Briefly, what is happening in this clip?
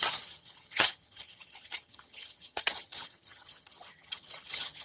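Bubble-wrap packaging rustling and crinkling with sharp crackles as it is handled and pulled open by hand.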